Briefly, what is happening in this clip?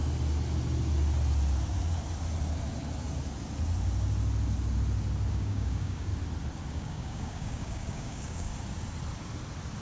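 Wind buffeting the microphone.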